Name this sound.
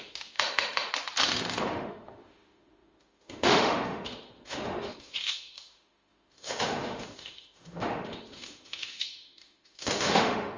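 paper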